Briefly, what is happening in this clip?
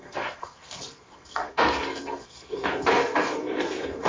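Hand squeezing and mixing a soft, wet corn dough in a clay bowl: irregular squelches and slaps.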